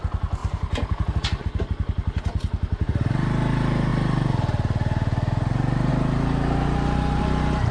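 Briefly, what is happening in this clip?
Bajaj Boxer's single-cylinder four-stroke engine running just after being restarted from a drowning in swamp water.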